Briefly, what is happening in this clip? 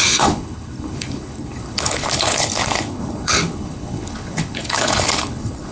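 Wet cooked penne being scooped from a pot of water with a metal strainer spoon and tipped into a plastic colander: scattered splashes and drips of draining water, with sharp clicks of metal against the pot and colander.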